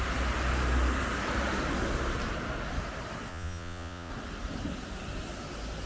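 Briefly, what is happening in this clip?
Road traffic on a multi-lane city street.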